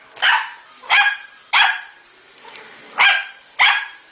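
Pomeranian puppy barking: short barks, three in quick succession, a pause of about a second and a half, then three more.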